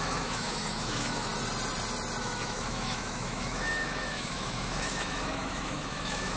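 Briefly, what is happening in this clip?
Wheel loader's diesel engine running steadily while it loads sand.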